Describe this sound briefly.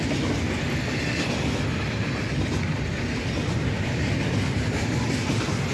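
Double-stack container freight train rolling past fast: a steady, loud rumble of wagons with the wheels clicking over the rail joints.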